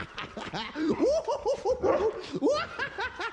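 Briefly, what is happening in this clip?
Excited Siberian huskies whining and yipping: a string of short calls that rise and fall in pitch, one after another, as they wait to go out on a walk.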